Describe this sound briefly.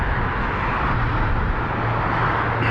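Steady rushing noise with a low hum beneath it.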